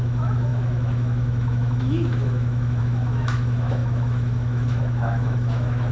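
Steady low hum in an emptying classroom, with faint distant voices and a few short clicks over it.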